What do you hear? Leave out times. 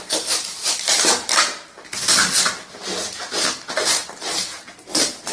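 Metal filling knife cutting and scraping cured expanding foam back from the gap along the top of a skirting board.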